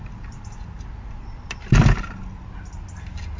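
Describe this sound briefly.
Tennis string being handled and threaded while tying off a knot on a racket frame: scattered small clicks and ticks.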